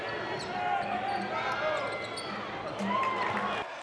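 Live game sound of a basketball being dribbled on a hardwood court, with short squeaks of shoes and crowd voices in the arena. The sound drops suddenly just before the end.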